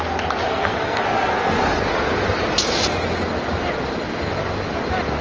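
Steady stadium crowd ambience from a cricket ground: a low, even murmur of spectators with a brief hiss about two and a half seconds in.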